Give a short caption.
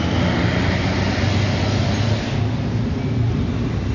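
Intercity coach bus engine running as the bus pulls past and away.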